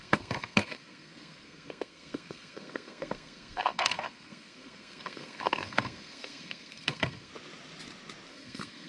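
Irregular clicks and knocks of fishing tackle being handled, such as plastic bait boxes and gear being moved about.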